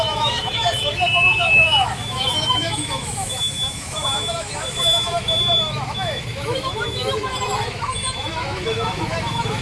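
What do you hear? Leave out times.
Street traffic with several people's raised, overlapping voices arguing after a road collision, over a steady low engine rumble of stopped vehicles.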